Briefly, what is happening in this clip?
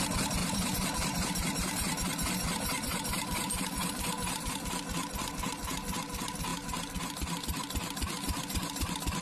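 Kirloskar single-cylinder diesel engine running with an even, rhythmic knock.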